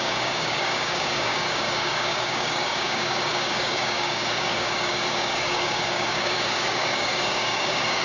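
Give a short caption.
Small bench-top power sander running steadily while plastic slider pieces are shaped against its disc: a continuous whirring hiss with a steady hum under it.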